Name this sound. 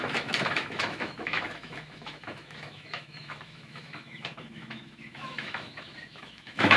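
sheep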